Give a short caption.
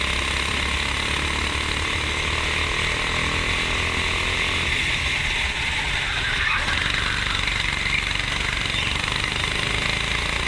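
Racing kart engine running at high revs, heard from on board the kart.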